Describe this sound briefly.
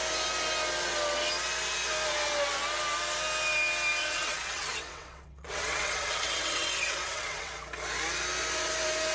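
Small-bar chainsaw cutting wood at high revs, its pitch rising and falling as it bites. The throttle drops off briefly several times between cuts.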